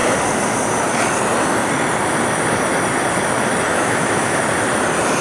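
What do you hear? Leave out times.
Small handheld torch burning with a steady hiss, its flame heating heat-shrink butt connectors on wiring to shrink and seal them. It starts abruptly and holds one level throughout.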